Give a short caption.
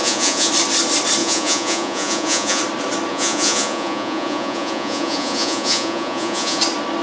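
A CNC machine's spindle runs with a steady hum while a 1/8-inch end mill cuts slots into a wooden cue billet held on a rotary fourth axis.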